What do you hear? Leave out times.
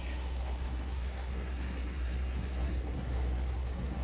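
City road traffic: cars passing on a street, a steady hum of engines and tyres over a deep low rumble, swelling a little as vehicles go by.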